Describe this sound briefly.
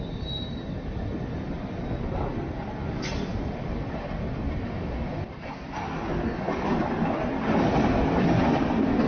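Passenger express train running on the rails, heard from an open coach doorway.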